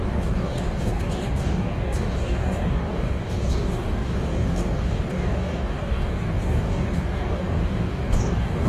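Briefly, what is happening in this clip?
Outdoor ambience: a steady low rumble of background noise with scattered faint, high bird chirps and a few small clicks.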